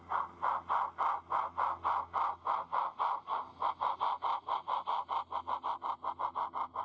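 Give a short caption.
Sound-fitted O gauge model of an A1X Terrier tank locomotive starting away.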